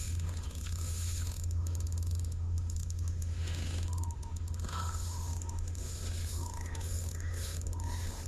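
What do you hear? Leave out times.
Spinning reel being cranked steadily as line is wound in: a continuous low whir from the gears with fine, rapid clicking.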